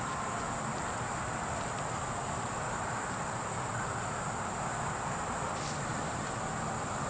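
Steady high-pitched insect chorus, with a few faint ticks.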